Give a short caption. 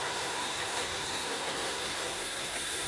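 Belt grinder running with a steady hum and high whine while a Damascus steel knife blade is ground against the abrasive belt.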